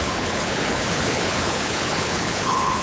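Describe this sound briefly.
Steady hiss of heavy rain, even throughout.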